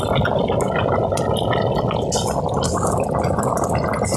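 Biryani rice boiling hard in a large steel pot over a wood fire: a dense, steady bubbling as the water cooks down into the rice.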